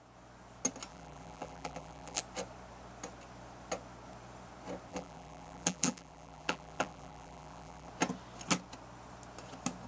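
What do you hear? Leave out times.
Screwdriver taking the screws out of a metal instrument cover plate: irregular clicks and metallic taps of the tip on the screw heads and of screws and the plate being handled, over a low steady hum.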